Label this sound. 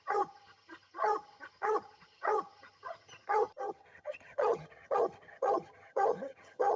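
dog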